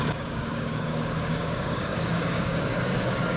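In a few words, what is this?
engine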